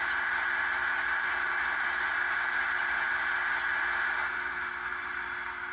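Sound decoder in an N-scale Union Pacific GTEL gas-turbine model playing the turbine's shut-down sound through its tiny onboard speaker. A steady turbine noise loses its higher part suddenly about four seconds in, then fades away as the turbine winds down.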